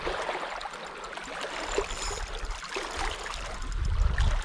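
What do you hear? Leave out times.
Lake water lapping and trickling, with a few faint clicks.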